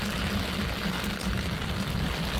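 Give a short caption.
Steady rushing outdoor noise with a heavy, unsteady low rumble and a few faint ticks.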